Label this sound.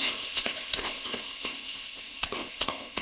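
frying food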